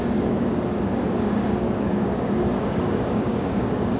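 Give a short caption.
Steady droning hum from a berthed ferry's engines and machinery, with a few steady low tones and no change throughout.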